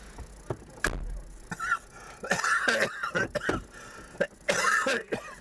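A person coughing and clearing their throat close to the microphone, several harsh bursts in a row.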